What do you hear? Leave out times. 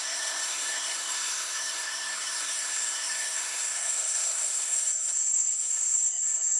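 Router spindle of a Pro Vario vertical CNC milling machine running and cutting a plywood sheet, with dust extraction on the cutter: a steady high whine over a hiss.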